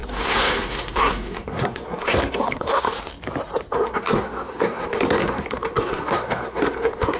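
A cardboard Priority Mail box being torn open by hand: irregular ripping and crinkling of cardboard and paper, with many short sharp crackles.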